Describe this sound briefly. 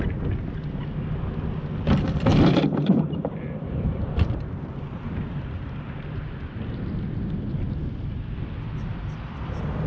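Steady wind and tyre noise on a bicycle-mounted camera riding a bike path, with car traffic passing on the road alongside. A few sharp knocks and rattles stand out.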